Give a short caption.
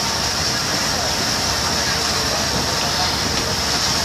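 Steady running noise of a moving tour boat: a low engine hum with wind and water rushing past.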